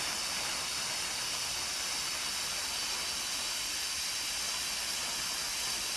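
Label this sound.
firework fountain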